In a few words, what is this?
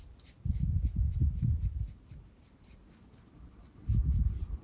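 brush on paper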